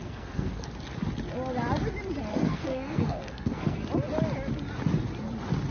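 Children's high voices chattering and calling out, with a low rumble of wind on the microphone underneath.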